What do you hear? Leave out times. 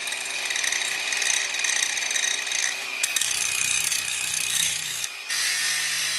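Angle grinder disc grinding down a weld repair on the corner of a rusty charcoal iron's metal body.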